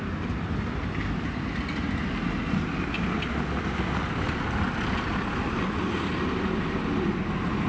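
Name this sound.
truck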